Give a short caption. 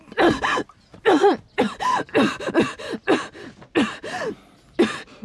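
A woman coughing in a long fit of rapid, harsh coughs, as if choking on a drink.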